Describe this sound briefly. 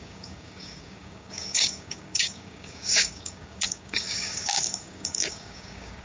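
Close-miked eating sounds from a mouthful of seafood boil: about ten scattered wet smacks, sucks and clicks of lips and mouth on crab leg.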